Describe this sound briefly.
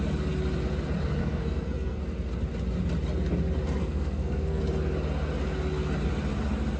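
Volvo MCT125C compact track loader's 74 hp JCB diesel running steadily as the machine drives on its rubber tracks.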